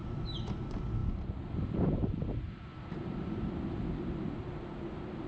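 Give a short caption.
Kintetsu 12200 series limited express train standing at the platform, its equipment humming steadily.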